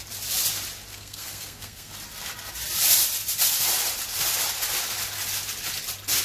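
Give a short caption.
Aluminium foil crinkling and rustling as hands fold and crimp it shut around a food parcel, in irregular crackly bursts.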